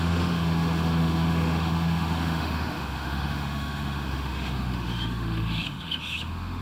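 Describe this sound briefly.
Kubota M6040SU tractor's diesel engine running steadily under load while driving a rotavator through wet mud.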